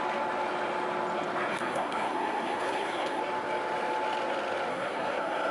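Battery-powered G-scale model train, two New York Central F-unit diesels with freight cars, running steadily along the track with a faint steady whine, and one sharp click about one and a half seconds in.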